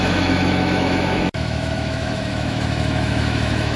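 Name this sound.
tractor engine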